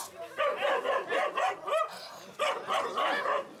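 A dog barking in two quick runs of short barks, with people talking over it.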